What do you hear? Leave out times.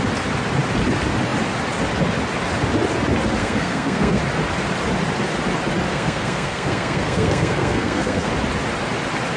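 Heavy rain pouring steadily.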